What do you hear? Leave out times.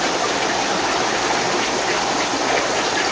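Steady rushing and bubbling of aquarium filters and air-driven sponge filters in a room full of fish tanks, with a faint steady low hum underneath.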